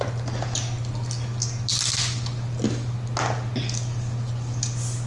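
Crab shells being cracked and eaten: scattered clicks and snaps with one sharp crack about one and a half seconds in, over a steady low hum.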